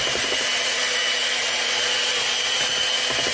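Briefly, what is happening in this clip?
Electric hand mixer running steadily, its beaters churning thick cake batter in a metal bowl, with a steady high whine from the motor.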